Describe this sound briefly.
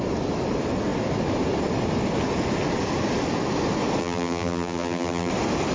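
Wind buffeting the microphone over the steady wash of breaking surf, a dense low rumble.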